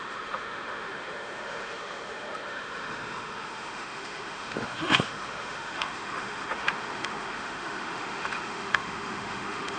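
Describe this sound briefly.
Water trickling and dripping through the mesh of a lifted fishing net.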